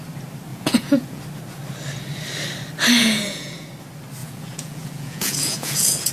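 A baby fussing at a feeding bottle: two short grunts about a second in, then a louder, falling, cry-like sound about three seconds in, followed by rustling and handling noise.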